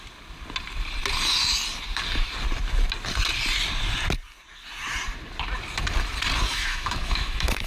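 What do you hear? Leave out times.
Ice hockey skates carving and scraping across rink ice, with rushing wind noise on the player-worn camera's microphone that swells as the skater speeds up. A few sharp clacks of a hockey stick stand out.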